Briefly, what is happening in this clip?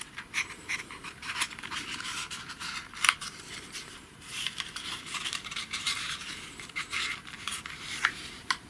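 Small paperboard tube carton handled close up.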